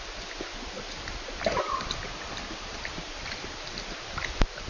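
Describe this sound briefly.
Night bush ambience at a waterhole.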